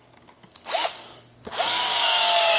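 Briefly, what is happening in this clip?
Cordless power driver sinking 3-inch deck screws into pressure-treated lumber.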